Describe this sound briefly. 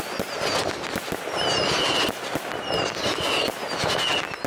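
Fireworks display: a dense, continuous run of bangs and crackling, with a high whistle coming and going throughout.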